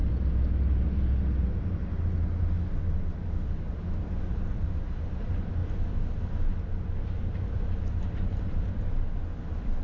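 Steady low rumble of a car driving slowly, its engine and tyre noise heard from inside the cabin.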